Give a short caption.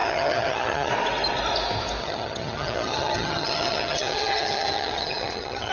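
Live basketball game court sound in a large gym: a ball bouncing on the hardwood floor and players' and coaches' voices calling out, echoing through the hall.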